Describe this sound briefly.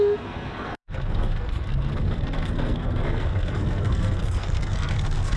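Car cabin noise while driving on a wet road in the rain: a steady low rumble with faint ticking of raindrops on the glass.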